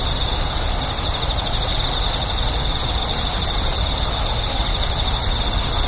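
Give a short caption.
Night insects chirping steadily in a continuous high-pitched chorus, over a low, even rumble of background noise.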